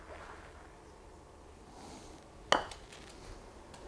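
A putter striking a golf ball once, about two and a half seconds in: a single sharp click that sounds solid, from a stroke with slight forward shaft lean. Faint room tone otherwise.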